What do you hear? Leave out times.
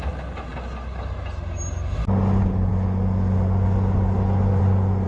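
Heavy diesel engine of earthmoving machinery running steadily.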